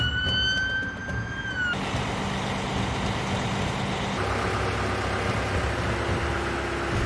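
A fire truck siren winding up, its pitch rising for about two and a half seconds before it cuts off suddenly, followed by steady vehicle engine noise.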